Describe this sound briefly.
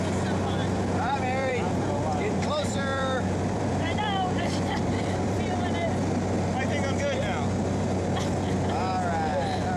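Steady drone of a small jump plane's engine and propeller in flight, heard from inside the cabin, with people's voices talking indistinctly over it.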